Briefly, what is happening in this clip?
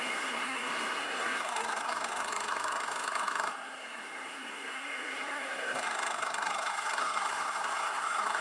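End mill on a CNC mill cutting power slots into a cast-iron flathead Ford engine block: a steady spindle whine with the noise of the cut.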